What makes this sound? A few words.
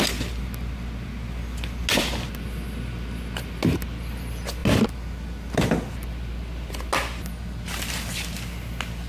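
cardboard box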